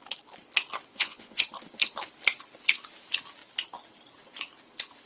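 A person chewing a mouthful of grilled meat with wet, clicky smacks about two to three times a second, spacing out after about three seconds.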